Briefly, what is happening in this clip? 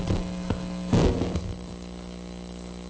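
Steady electrical mains hum in the audio feed, with a series of knocks and rustles from a handheld microphone being carried and handled.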